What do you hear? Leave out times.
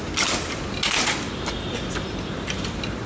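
Rifle drill with SLR rifles.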